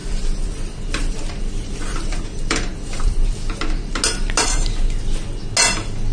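Metal spoon stirring a thick potato samosa filling in a kadai, scraping the pan and striking its rim and sides in sharp clinks every second or so.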